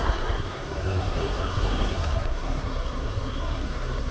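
Onboard sound of a BMW F800GT parallel-twin motorcycle being ridden, with a steady low rumble of wind and road noise over the engine. It gets gradually quieter as the bike slows in traffic.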